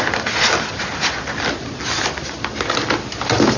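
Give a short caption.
Paper banknotes rustling as they are riffled and tucked into a denim-covered cash wallet, with light clicks from the wallet's strap and clasp. The sounds come as scattered soft rustles and clicks.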